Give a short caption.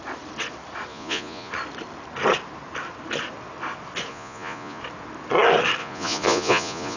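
Bulldog-type dog (Brabanter bullebijter) at play, tugging a rope toy.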